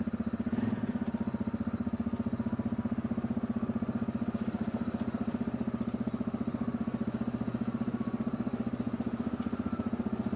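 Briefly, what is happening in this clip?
ATV engine running steadily under way on a forest road.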